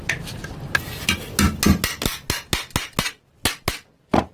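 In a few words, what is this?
drill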